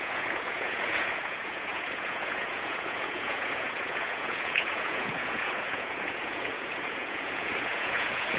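Steady rush of water along a sailing boat's hull as it moves under way, with one faint click about five seconds in.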